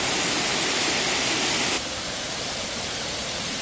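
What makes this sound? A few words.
flood water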